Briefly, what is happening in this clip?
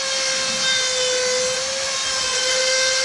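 Dremel flex-shaft rotary tool running steadily, its burr grinding into the wood with a high whine that dips slightly in pitch now and then as it bites, over a gritty rasping hiss.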